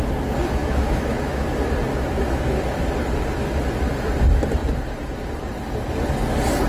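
Steady road and tyre rumble of a car driving at highway speed, heard from inside the cabin, with one brief low thump just before four and a half seconds in.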